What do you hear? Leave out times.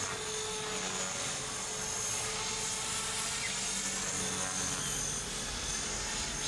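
6S Blade Fusion 360 electric RC helicopter flying: the whine of its motor and rotors, sliding up and down in pitch several times as it manoeuvres and passes.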